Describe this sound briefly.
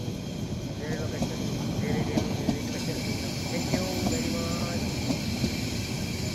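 Steam train passenger carriages rolling slowly past on the rails, a steady rumble with wheel clicks over the track.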